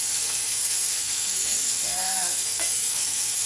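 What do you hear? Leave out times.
Yellow rice with sausage sizzling in a hot metal pan as it is stirred with a spoon: a loud, steady hiss.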